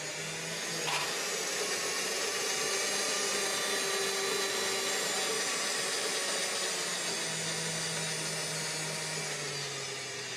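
Electric motor and gears of a 5-litre planetary stand mixer running unloaded with an empty steel bowl, a steady whine. About a second in there is a click, after which it runs louder.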